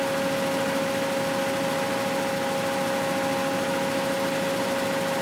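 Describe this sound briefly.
Abaca twin-spindle decorticating machine running steadily with a constant whine while abaca stalks are drawn through its rollers to strip out fiber.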